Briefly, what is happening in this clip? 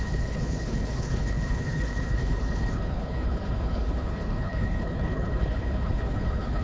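Helicopter in flight heard from inside the cabin: a loud, steady engine and rotor drone with several steady whining tones. The mix of tones changes abruptly a few times.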